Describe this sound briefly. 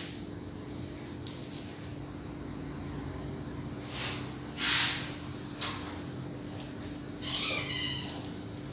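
Crickets chirping steadily in a high tone.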